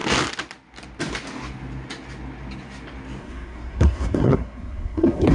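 Handling noise from the graphics card's cardboard box and packaging: a brief rustle, a few light clicks, then clusters of sharp knocks and rustles about four seconds in and again near the end.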